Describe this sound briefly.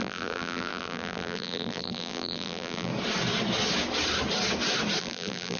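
A hand rubbing back and forth over damp Arches 300 g watercolour paper.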